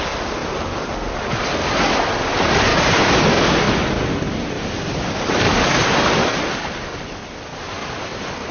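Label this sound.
wind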